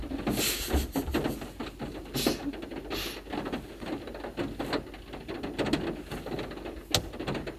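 Rain pattering steadily, a dense spray of small irregular drops. Over it come a few brief rustles of cloth as a garment is pulled onto a dog, and a single sharp click near the end.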